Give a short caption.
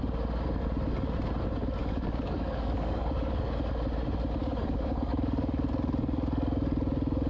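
Honda XR650R dirt bike's single-cylinder four-stroke engine running steadily while riding along a dirt track.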